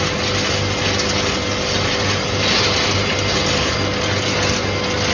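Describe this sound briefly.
A multihead combination weigher running with peanuts: a steady machine hum.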